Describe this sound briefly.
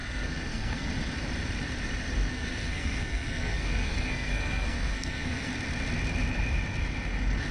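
Road vehicle noise: a steady low rumble.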